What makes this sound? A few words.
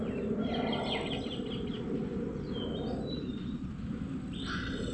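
bird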